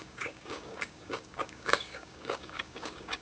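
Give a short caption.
Close-up chewing of a mouthful of shredded green papaya salad.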